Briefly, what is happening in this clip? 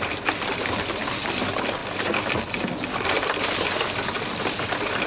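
A long, continuous shower of cardboard jigsaw pieces pouring down from a tipped-over box and pattering onto the floor and a growing heap of pieces.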